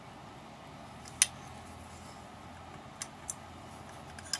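Light metal clicks from GM 10MT starter parts being handled as the armature is seated in the drive-end housing: one sharp click about one and a half seconds in, a few fainter ones later, over a low steady hum.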